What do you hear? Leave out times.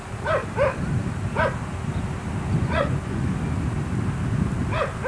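A dog barking: about seven short barks at irregular intervals, some in quick pairs, over a steady low background rumble.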